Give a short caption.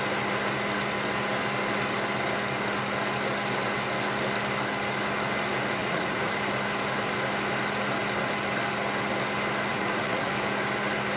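Electric stand mixer whipping cream in a steel bowl, its motor and gears running steadily with a constant hum and whine.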